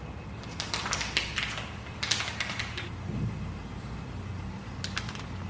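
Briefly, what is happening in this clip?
Soft clicks and taps in short clusters as a plastic spatula cuts a block of butter into chunks on aluminium foil, over a faint steady low hum.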